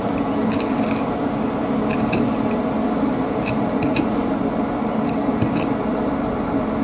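Knife slicing through a mahi-mahi along its backbone, faint scattered clicks and scrapes as the blade runs over the bones.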